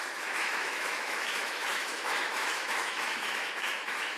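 Audience applauding, steady dense clapping.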